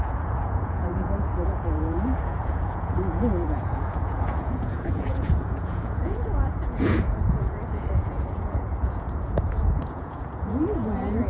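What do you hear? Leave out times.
Indistinct voices talking at a distance, over a steady low rumble.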